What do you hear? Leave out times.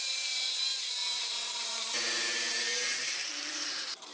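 Angle grinder with a thin cut-off disc cutting into a shovel's steel socket: two long cutting passes, the motor's pitch rising as it spins up and falling as it winds down after each.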